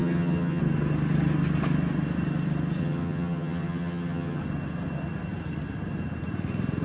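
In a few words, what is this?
engine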